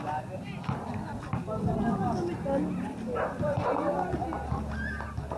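Street ambience of people's voices talking in the background, broken by a few sharp knocks, with a low steady hum coming in near the end.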